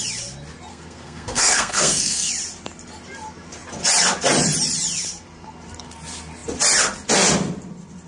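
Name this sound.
screw gun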